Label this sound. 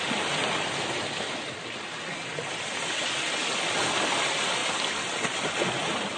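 car road noise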